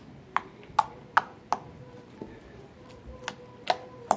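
Light blue slime being poked and squeezed with a finger, giving sharp little clicks and pops as trapped air bursts: about five in the first two seconds, a pause, then a few more near the end.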